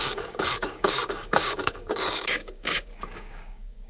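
Half-inch drive ratchet with a T30 Torx bit being swung back and forth on server heatsink screws: a run of short rasping bursts of pawl clicks, irregularly spaced, stopping about three seconds in.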